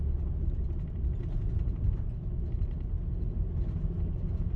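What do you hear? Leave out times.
Mitsubishi Fuso Aero Star (KL-MP35JM) city bus running on its route, heard from inside: a steady, loud diesel engine and road rumble, with a few faint rattles.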